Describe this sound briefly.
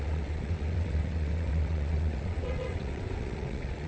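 Engine of a moving vehicle running steadily with a low rumble, the rumble strengthening and easing now and then.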